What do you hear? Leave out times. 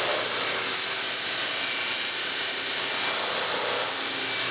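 Handheld electric immersion blender running steadily with a high motor whine, its blade churning a liquid ice cream mix in a plastic tub.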